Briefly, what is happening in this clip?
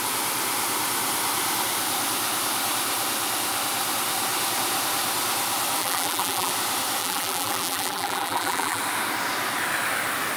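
Air-blast mist sprayer running: its large axial fan blows a loud, steady rush of air while the nozzles spray mist.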